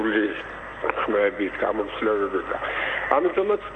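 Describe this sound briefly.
Speech throughout, dialogue from a film excerpt.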